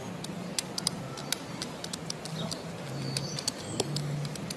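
Outdoor ambience: a low hum that steps between a few pitches, with many scattered sharp ticks and clicks, a slightly louder knock about four seconds in.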